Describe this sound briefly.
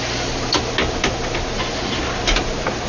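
Small metallic clicks and ticks from the changer mechanism of a Marconi fold-out record player as its levers and springs are worked by hand.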